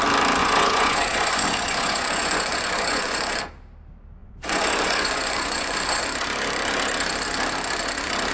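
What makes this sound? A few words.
impact wrench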